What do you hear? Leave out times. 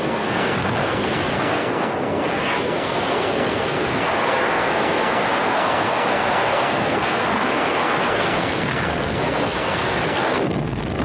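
Steady drone of a jump plane's engine with wind at the open door.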